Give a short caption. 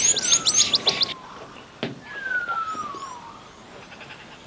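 Several wild birds calling: quick runs of short, high chirps, loudest in the first two-thirds, and now and then a clear whistle falling in pitch.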